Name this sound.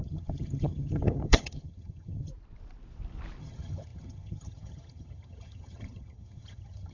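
shotgun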